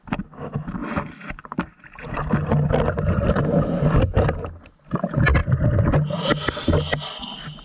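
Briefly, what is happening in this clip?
Water sloshing and gurgling.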